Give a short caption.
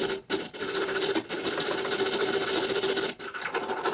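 Drill press boring through a small metal plate.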